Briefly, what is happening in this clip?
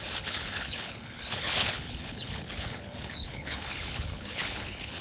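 Thin black plastic bag being handled and crumpled close to the microphone, a continuous crinkling rustle with small crackles.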